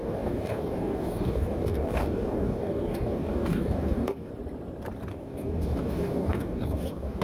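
Steady low rumble of water and wind around a jet ski moored in open water, with a few scattered light knocks and clicks.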